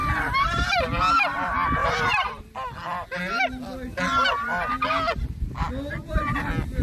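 A flock of white domestic geese honking over and over, several birds calling at once with hardly a pause. The honking is agitated, with one goose lowering its outstretched neck toward the camera.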